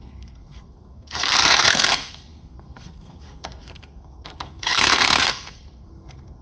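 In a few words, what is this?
power drill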